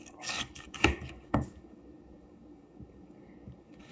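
Kitchen knife cutting raw potatoes on a cutting board: a short scrape, then two sharp knocks of the blade on the board about half a second apart.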